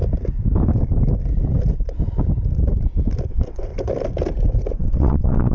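Strong wind buffeting the microphone in a constant heavy rumble, with choppy waves slapping and splashing irregularly against a plastic kayak hull.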